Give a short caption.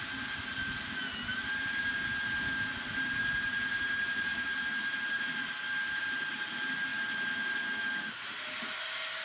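Magnetic drill press with an annular cutter, drilling through a steel beam: a steady motor whine under load.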